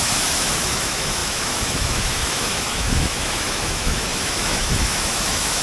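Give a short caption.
Waterfall pouring into a pool, with a shallow stream running over stones: a steady rush of water.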